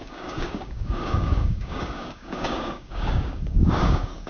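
A person breathing hard, close to the microphone while moving on foot, with a surge of breath about every second or so.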